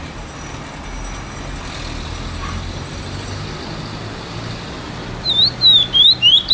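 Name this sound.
seed finch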